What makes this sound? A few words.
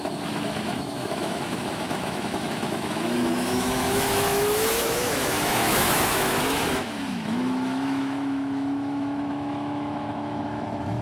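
race engine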